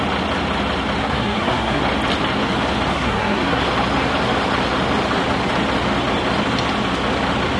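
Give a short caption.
Diesel engine of a crane truck running steadily at constant speed, a low drone that does not change.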